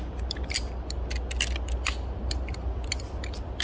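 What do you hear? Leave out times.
Poles of a folding camp chair frame clicking and snapping into place as the chair is put together: a quick series of sharp clicks.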